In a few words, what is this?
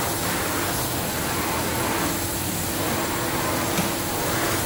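machine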